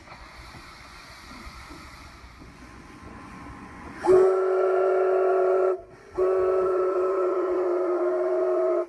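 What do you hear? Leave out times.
Steam locomotive hissing steadily.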